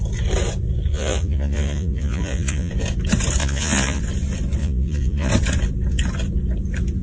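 Salt and vinegar pork rinds being chewed close to the microphone: irregular crisp crunches, with some rustling of the snack bag, over a low steady hum.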